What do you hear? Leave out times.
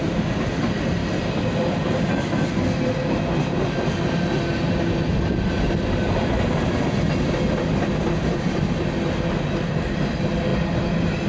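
Empty grain train passing close by.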